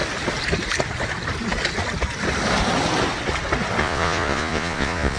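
Small sea waves lapping steadily in shallow water at the shoreline, with wind rumbling on the microphone.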